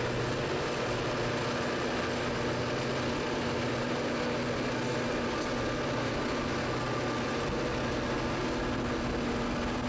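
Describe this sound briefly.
Steady drone of the EMD F-unit diesel locomotives running past, mixed with a constant rushing road and wind noise from a car pacing the train.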